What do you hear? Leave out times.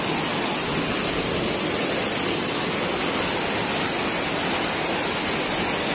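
Waterfall pouring down rock ledges into a shallow rocky stream: a loud, steady rush of falling water.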